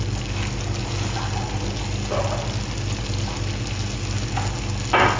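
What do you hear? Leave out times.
Wooden spatula stirring and scraping a thick tomato masala around a nonstick frying pan as it sizzles in the oil.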